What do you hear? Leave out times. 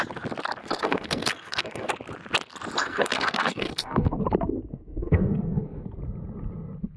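Underwater sound from a diver handling a fishing rod: muffled low rumbling and knocks of movement in the water.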